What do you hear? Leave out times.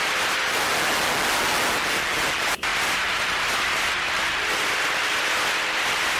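Railroad radio scanner feed opening into loud static hiss, a keyed channel carrying no voice.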